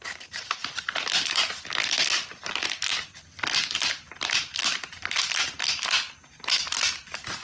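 Paper crinkling and rustling in a quick, irregular run of bursts with a few brief pauses, as a home-made paper fidget packet is handled.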